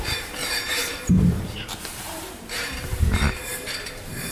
Ecole Ampère - Neudorf, Strasbourg, France - Children cooking at school
Some children are preparing cake at an after school program.
7 November 2016